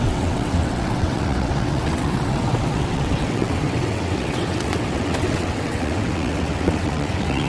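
Stream water rushing steadily over rocks and small cascades.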